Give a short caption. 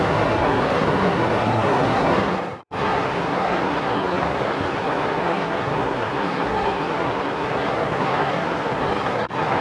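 Wind rushing over a strut-mounted camera on a Zenith CH701 light aircraft flying low and fast, with the aircraft's engine running underneath.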